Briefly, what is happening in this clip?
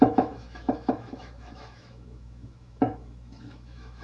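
A frying pan and dishes being handled in a stainless steel kitchen sink during washing up: scattered knocks and clatters.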